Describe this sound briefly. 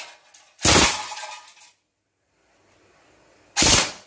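Double Bell 058M M4 airsoft electric gun (AEG) firing about eleven short, separate bursts of shots.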